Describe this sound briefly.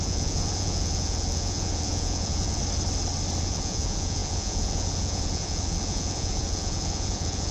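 Light propeller aircraft's piston engine and propeller droning loudly in the cockpit on final approach and touchdown, with a steady high whine alongside.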